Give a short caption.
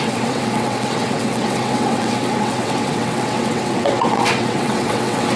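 Steady hum of a washing machine running.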